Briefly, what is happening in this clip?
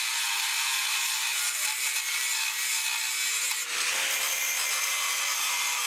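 Angle grinder with a thin cutting disc running under load as it cuts through aluminium plate: a steady high whine over harsh grinding hiss. The sound shifts abruptly several times.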